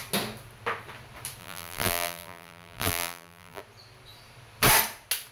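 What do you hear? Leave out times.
Umarex Heckler & Koch VP9 CO2 blowback BB pistol firing five shots at uneven spacing, each a sharp crack, with fainter ticks after some of them.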